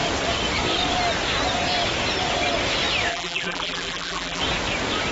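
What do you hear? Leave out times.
Outdoor grassland ambience.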